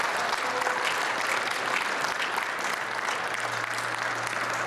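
Audience applauding, steady clapping from a crowd.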